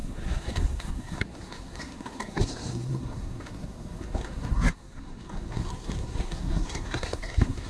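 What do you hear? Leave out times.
Mountain bike being ridden over a rough track: tyres rolling over gravel with frequent rattles and clicks from the bike, over a low uneven rumble.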